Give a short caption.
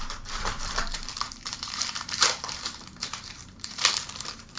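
Clear plastic wrapping crinkling and tearing as it is pulled off a hockey card box.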